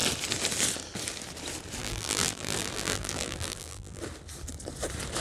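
Tent flysheet fabric rustling and crinkling as the door panel is lifted and rolled up, in repeated bursts that are louder for the first couple of seconds, then softer.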